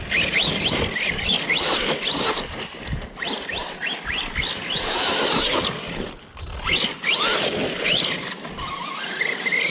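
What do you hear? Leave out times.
Arrma Big Rock RC monster truck's electric motor whining up and down in repeated throttle bursts.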